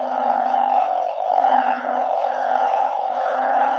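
A chorus of male truncate-snouted burrowing frogs (Glyphoglossus molossus) calling. Low drawn-out calls of about a second each follow one after another over a dense, steady din of many calling frogs, with short falling chirps above.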